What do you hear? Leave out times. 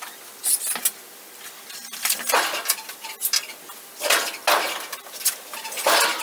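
Metal clinking, ticking and rattling from an engine crane's chain and lifting gear as a hanging Ford flathead V8 block is swung and lowered into a car chassis.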